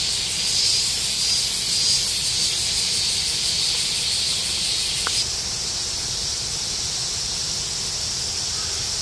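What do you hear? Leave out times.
A summer chorus of cicadas buzzing at a high pitch.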